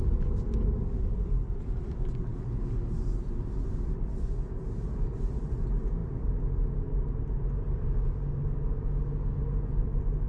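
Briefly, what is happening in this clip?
Road and tyre rumble heard inside the cabin of a Tesla Model 3 on the move, a steady low drone with no engine note from the electric car.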